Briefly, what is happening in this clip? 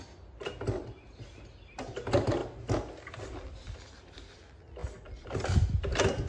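Highlead double-needle industrial sewing machine stitching in short, stop-start runs, its needles and mechanism clattering, with taps and knocks as the material is handled.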